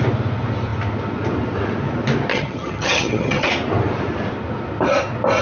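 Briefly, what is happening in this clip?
Kitchen food-prep clatter: utensils knocking against a stainless steel bowl and a wooden chopping block, a few single knocks spread out.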